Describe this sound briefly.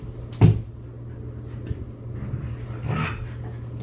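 Two Samoyeds play-wrestling on the floor, with faint dog vocal sounds.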